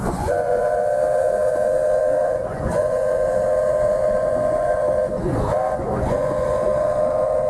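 Walt Disney World Railroad steam locomotive's whistle sounding a chord of several notes in three long blasts: the second follows the first almost at once, and the third comes after a short pause.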